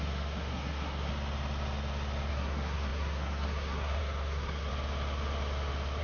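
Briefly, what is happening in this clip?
Luscombe light airplane's engine and propeller running steadily in flight, a loud, even drone heard from inside the small cabin, with airflow hiss over it.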